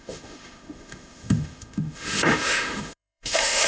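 Kitchen knife cutting onions on a wooden cutting board: several irregular knocks of the blade against the board, the loudest about two and a half seconds in. The sound then cuts out abruptly for a moment.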